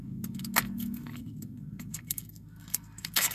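Plastic packaging of a Smooshy Mushy squishy toy crackling and crinkling as it is ripped open, with scattered sharp clicks and a few louder snaps, over a low steady hum.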